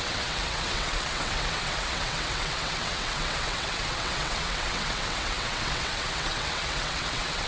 Daan Park Station, Da’an Dist., Taipei City - Fountain
Fountain
Binaural recordings
Sony PCM D100+ Soundman OKM II